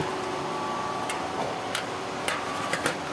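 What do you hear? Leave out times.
Blind rivets being pulled to join aluminium wing ribs to the spar.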